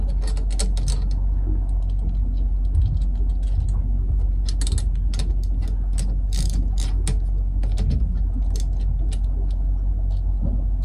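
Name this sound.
metal hardware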